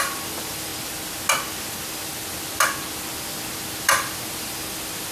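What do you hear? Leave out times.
Ford 6.0 Powerstroke diesel fuel injectors cycling in a key-on injector buzz test.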